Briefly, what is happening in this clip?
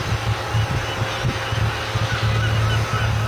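Construction machinery running across the river.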